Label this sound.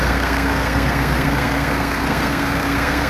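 forklift engine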